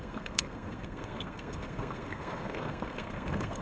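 Calm water lapping, with faint scattered clicks and pops from the surrounding ice and one sharper crack about half a second in.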